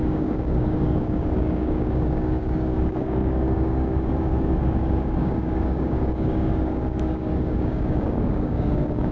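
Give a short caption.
Ducati motorcycle engine pulling at a steady high-speed cruise, one held engine note, under heavy wind rush over the mic.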